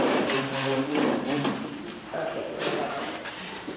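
Indistinct voices in the meeting room, loudest in the first second and a half and fading to fainter talk afterwards.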